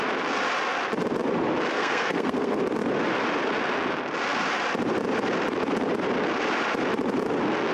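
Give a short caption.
Fireworks display: a dense, continuous barrage of shells bursting in overlapping bangs.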